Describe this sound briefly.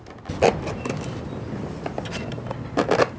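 A few light clicks and taps of small metal parts being handled: the aluminium-tube ends of carbon-fibre arrow-shaft struts knocking against aluminium brackets as they are fitted.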